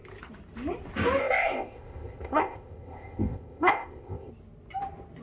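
Children's excited wordless squeals and yelps, each rising sharply in pitch: a loud cluster about a second in, then three short single yelps spaced about a second apart.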